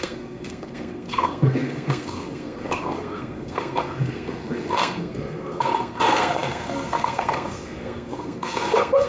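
Children eating cake face-first off plates with no hands: scattered small clicks, smacks and plate-on-table scrapes.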